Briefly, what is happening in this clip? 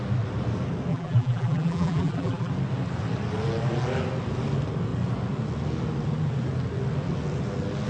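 Engines of several compact demolition-derby cars running loud and revving, their pitch rising and falling again and again.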